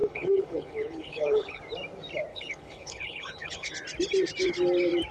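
A group of birds chirping and twittering, with a fast chattering trill about two-thirds of the way in and short lower-pitched calls underneath at times.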